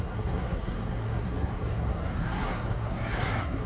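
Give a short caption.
Steady drone of a truck driving on the highway, heard from inside the cab, with tyre and wind noise rushing in through the open driver's window.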